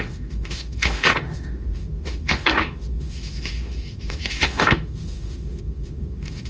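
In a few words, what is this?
book pages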